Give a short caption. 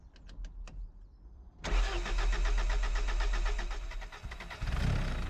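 A few sharp clicks and knocks.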